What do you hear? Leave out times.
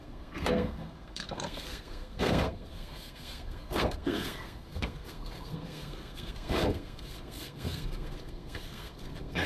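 A thin 1 mm sheet-metal wheel-arch repair panel being forced by hand into a car's rear wheel arch.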